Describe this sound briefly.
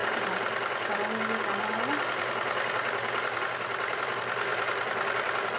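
Domestic sewing machine running steadily at speed, stitching with a fast, even rattle.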